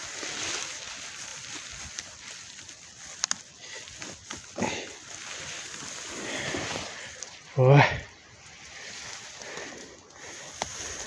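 Dry grass and stems rustling and crackling as porcini mushrooms are picked by hand, with scattered sharp snaps. A short voiced exclamation comes about seven and a half seconds in.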